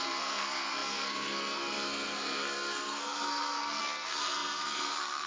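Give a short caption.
Spindle moulder running at speed, its profile cutter shaping the edge of a wooden workpiece fed along a template: a steady machine whine with the rasp of the cutter biting into the wood.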